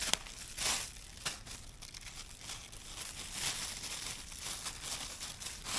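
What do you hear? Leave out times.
A bag crinkling and rustling in irregular crackles and snaps as it is handled and filled with mushrooms.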